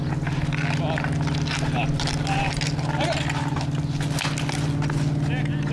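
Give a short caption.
Ball hockey play on asphalt: sticks clacking against the ball and the pavement.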